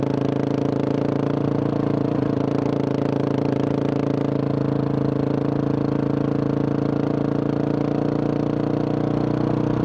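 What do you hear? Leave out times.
Husqvarna 701's single-cylinder engine running at a steady cruise through a Wings aftermarket exhaust with a large dB killer.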